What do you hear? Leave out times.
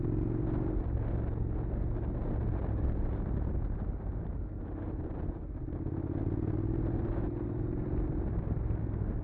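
Honda NC700's parallel-twin engine running under way on a gravel track, its note rising and falling again and again as the throttle is opened and eased, over a steady rush of wind and road noise.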